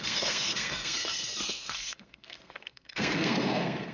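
Window glass smashing, a dense crash for about two seconds. About three seconds in comes a second loud burst lasting just under a second.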